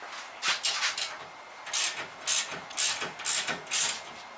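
Ratchet wrench tightening the bolts of a steel wall-mounted tire rack bracket, worked in a series of short ratcheting strokes, about two a second.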